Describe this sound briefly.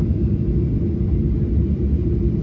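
Steady low rumble inside the cabin of a Boeing 737-800 taxiing after landing, its CFM56-7B engines at idle thrust.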